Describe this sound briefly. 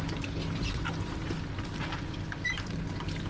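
Pontoon boat's outboard motor idling steadily, with scattered short clicks and knocks from handling bait and tackle on the deck.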